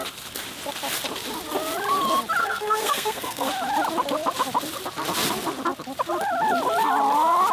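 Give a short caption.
A flock of chickens clucking, with short calls overlapping now and then.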